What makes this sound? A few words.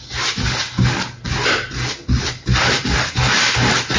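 paintbrush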